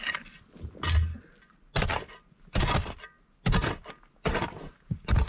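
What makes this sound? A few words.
cracking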